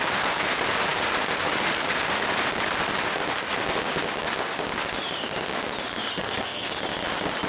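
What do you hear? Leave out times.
Beehive rocket tower firing: hundreds of bottle rockets launching and bursting in a dense, unbroken crackle and hiss.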